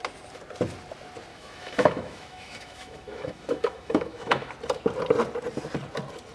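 2012 Kia Sportage's plastic air filter housing being worked loose and lifted out of the engine bay: a run of irregular plastic knocks, clicks and rubbing, with a sharp knock about two seconds in, a dense clatter in the middle and another sharp knock near the end.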